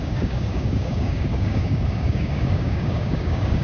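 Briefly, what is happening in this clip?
CSX freight train of tank cars rolling past: a steady low rumble of wheels on rail with a few sharp clicks.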